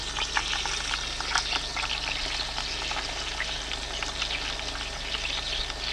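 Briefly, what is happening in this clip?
Chicken pieces frying in oil in a frying pan: a steady sizzle with many small crackles and spits.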